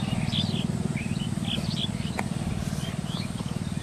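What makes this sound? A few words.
birds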